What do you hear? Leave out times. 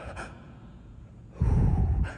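A person breathing heavily close to the microphone.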